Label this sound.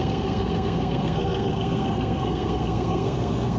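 boat engine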